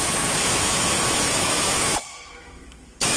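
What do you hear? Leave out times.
Air ratchet running down camshaft bearing cap bolts.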